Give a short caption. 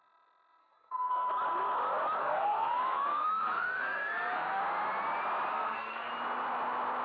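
Mikado Logo 600 SX electric RC helicopter's motor, drivetrain and rotor heard from an onboard camera.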